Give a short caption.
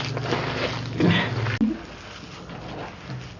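Hands squeezing and tossing chopped greens and boiled potatoes in a metal basin.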